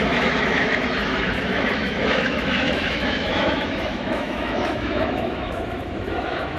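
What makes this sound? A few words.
aircraft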